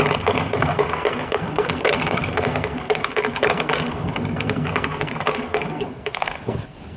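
Brush Bullet pellet applicator on a helicopter clicking rapidly as it dispenses herbicide pellets in a test run, several clicks a second. The clicking fades and stops about six seconds in.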